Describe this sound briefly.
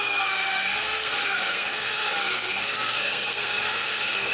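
Angle grinder fitted with a Diamabrush abrasive head working across a hardwood board, stripping off carpet glue and old finish.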